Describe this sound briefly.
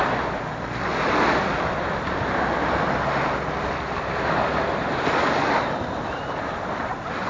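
Small waves breaking on a sandy shore.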